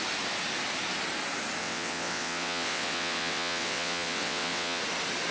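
Steady, even rush of a tall two-tiered waterfall, a constant hiss of falling water with no breaks.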